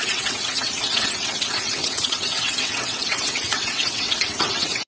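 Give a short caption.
Flour-coated chicken pieces deep-frying in hot ghee.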